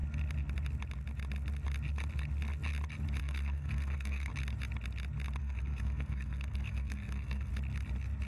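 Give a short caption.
Polaris snowmobile running steadily while being ridden along a trail, its engine heard close up from a camera mounted on the front of the sled. The level stays even throughout, with no changes in speed.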